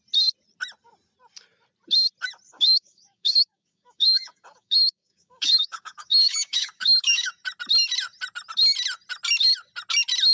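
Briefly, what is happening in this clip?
Grey francolin calling.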